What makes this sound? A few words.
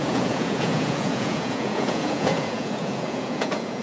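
freight train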